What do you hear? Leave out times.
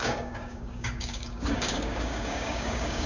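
Handling knocks and clicks at a top-loading washing machine, as hands work at its rim and lid.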